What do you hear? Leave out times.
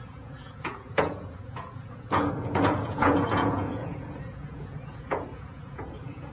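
Wooden honeycomb frames knocking and clattering against a stainless-steel hand-cranked honey extractor drum as they are handled in and out of it: a string of irregular knocks.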